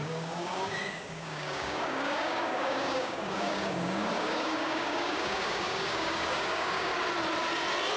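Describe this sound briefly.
A drift car's engine revving hard, rising and falling in pitch again and again as it is held on the limiter through the corners, with tyres squealing as it slides through the bend.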